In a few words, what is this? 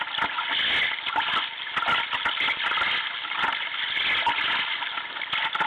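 water splashing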